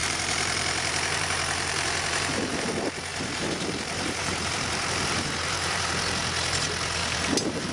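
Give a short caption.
Ford Major tractor's engine running steadily under load while pulling a two-furrow plough.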